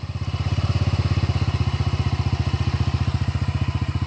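The 200cc Tryker trike scooter's engine idling, a steady rapid pulsing from the exhaust that gets a little louder about half a second in.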